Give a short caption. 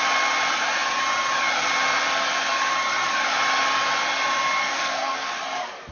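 Handheld hair dryer running on full blow.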